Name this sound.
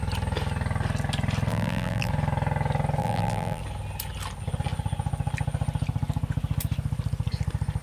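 wind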